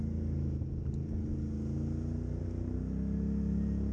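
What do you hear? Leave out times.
Can-Am ATV engine running under load on a muddy dirt trail.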